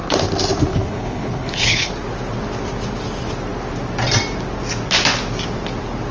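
Hands handling electrical wire and tools on a workbench: a handful of short, scattered clicks and rustles over a faint steady hum.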